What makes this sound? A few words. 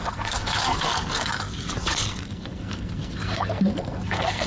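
metal detector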